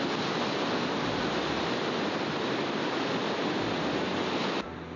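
Ocean surf breaking and washing up a sandy beach: a steady rush of surf that cuts off sharply about four and a half seconds in.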